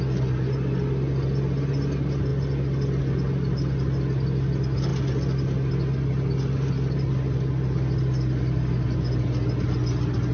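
ATV engine running at a steady, even pitch while the vehicle drives along a dirt road.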